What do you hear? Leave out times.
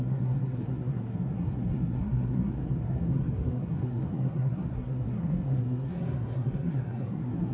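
Subway train standing still with its equipment running: a steady low drone made of two even tones over a noisy hum.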